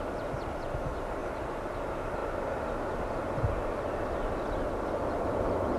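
Jet airliner's engines heard from beside the runway as it rolls along, a steady rushing rumble that grows gradually louder. Two faint low thumps come near the start and about three and a half seconds in.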